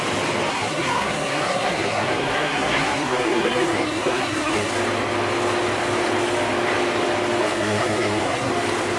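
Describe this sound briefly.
Case Axial Flow 9230 combine running while harvesting, heard inside the cab: a steady machinery drone with a constant whine.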